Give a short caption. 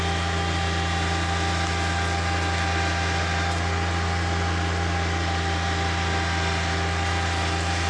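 John Deere 2320 compact tractor's three-cylinder diesel engine running at steady high revs while it pulls a tree over on a strap.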